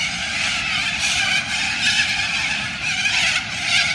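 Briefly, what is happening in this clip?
A large flock of little corellas calling together from their roost trees: a continuous din of many overlapping calls that swells and eases.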